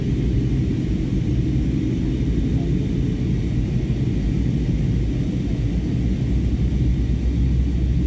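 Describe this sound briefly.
Steady low rumble of a jet airliner's engines and rushing air, heard from inside the passenger cabin in flight.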